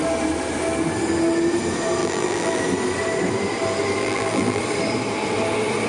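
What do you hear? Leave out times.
Yellow Seibu commuter electric train running past along the platform, with a steady high squeal and a rumble of wheels.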